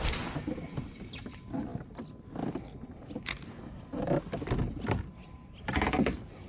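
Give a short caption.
Irregular knocks and handling noises on a fishing kayak, scattered over a low steady background hiss.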